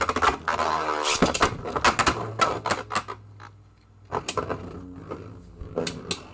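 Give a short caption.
Two Beyblade Burst spinning tops, Helios Volcano and Dynamite Belial, battling in a plastic stadium.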